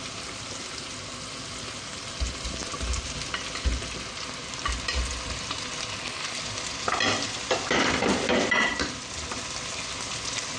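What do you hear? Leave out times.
Curry paste and vegetables sizzling steadily in a saucepan on high heat, while a wooden spatula scrapes vegetables off a plate into the pot and stirs.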